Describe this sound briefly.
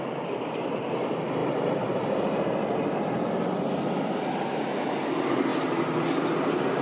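Road traffic on a busy street: a steady rumble of car engines and tyres from queued and passing vehicles.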